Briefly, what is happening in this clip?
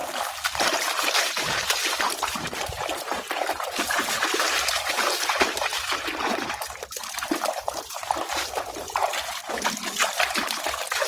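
Water dripping and trickling.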